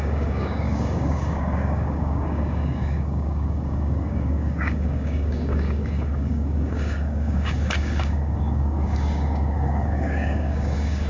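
Steady low outdoor rumble of background noise, with a single sharp click about seven and a half seconds in.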